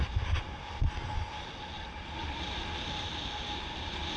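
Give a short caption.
Airflow rushing over the camera microphone in paraglider flight, steady throughout.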